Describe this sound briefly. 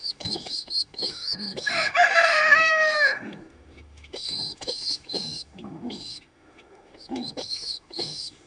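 Birds calling.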